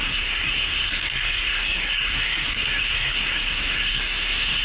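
A steady high-pitched outdoor drone, with a few short sharp clicks about a second in and again around two and a half seconds in.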